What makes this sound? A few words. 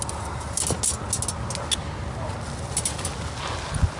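gravel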